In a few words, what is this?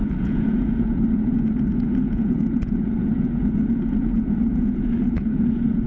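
bicycle riding noise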